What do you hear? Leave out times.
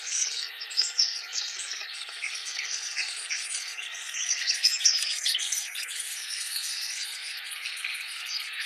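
Oriental reed warblers singing in a dense, continuous chorus of many short, quick chattering notes, over a faint steady background hiss.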